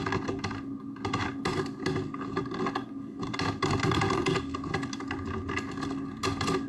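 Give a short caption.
Typing.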